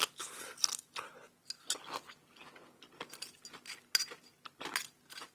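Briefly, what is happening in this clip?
Close-up eating sounds: a person chewing and crunching food, with many sharp mouth clicks and smacks at an irregular pace.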